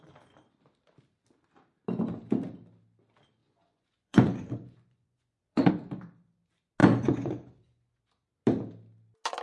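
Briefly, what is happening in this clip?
Chunks of broken stone being loaded by hand into a wheelbarrow: rocks dropping in and knocking against each other.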